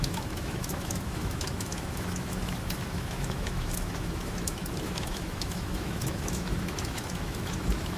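Steady rain falling, with scattered drops ticking against a window pane.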